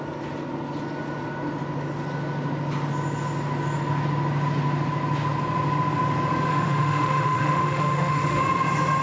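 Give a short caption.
A container freight train approaches along the main line and runs through the station.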